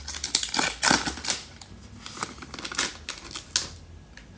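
Foil wrapper of a baseball card pack crinkling as the cards are pulled out, then scattered soft clicks and rustles of the cards being handled. The crinkling is dense for the first second or two and the clicks thin out and stop near the end.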